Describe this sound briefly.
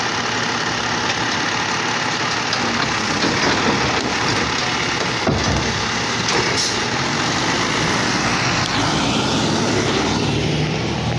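Automated side-loader garbage truck running steadily while its hydraulic arm grabs, lifts and empties a wheeled trash cart into the hopper. A few sharp knocks come from the arm and cart.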